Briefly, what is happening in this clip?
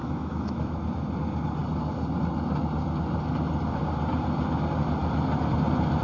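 Maxxi NDR85 combine harvester running steadily as it harvests rice, growing gradually louder as it comes closer.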